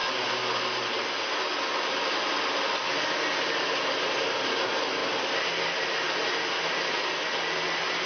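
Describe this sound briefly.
Countertop blender motor running steadily at full speed, puréeing a jar packed with tomatoes, cucumber, peppers and tomato juice.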